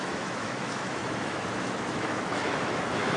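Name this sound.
wind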